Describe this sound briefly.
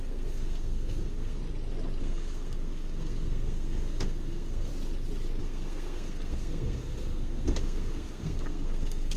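Steady wind rumble buffeting the microphone aboard a small boat, with a few scattered light clicks and knocks.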